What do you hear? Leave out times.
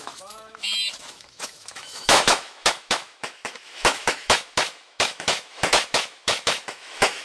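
A shot-timer start beep.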